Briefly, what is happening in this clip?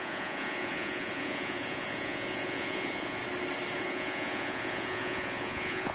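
Upright vacuum cleaner running steadily, its motor noise carrying a constant whine.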